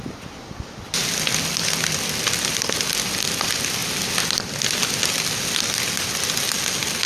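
Large bonfire of stacked logs and green branches burning, crackling with many sharp, irregular pops and snaps over a steady hiss. It starts suddenly about a second in, after a quieter stretch.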